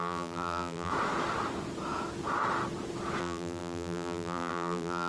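Short, quiet puffs of breath blown onto wet acrylic paint, about two a second, pushing the paint across the canvas in a Dutch pour.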